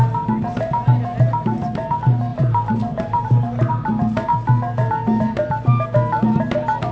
Concert of a gamelan ensemble in the back yard of an abandoned hospital in the evening of the opening day of Biennale Mediations
Poznan, Poland, 11 September 2010, 21:01